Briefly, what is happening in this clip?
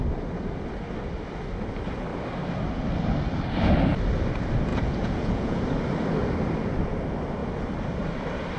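Ocean surf washing and breaking at the shoreline in uneven swells, with wind noise on the microphone.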